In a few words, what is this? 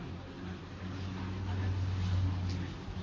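vehicle engine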